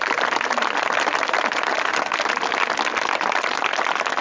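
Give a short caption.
Crowd applauding.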